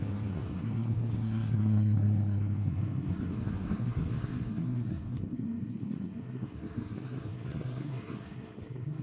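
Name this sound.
motor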